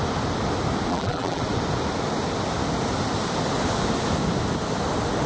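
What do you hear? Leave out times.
Ocean surf breaking and washing steadily, with wind rumbling on the microphone.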